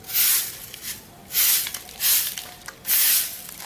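Stick broom sweeping leaves across paving blocks: a brisk swish with each stroke, about five strokes in a steady rhythm.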